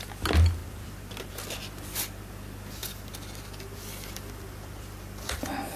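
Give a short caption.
Paper being handled on a craft mat: a card strip laid onto a card base and pressed down, with light rustles and clicks.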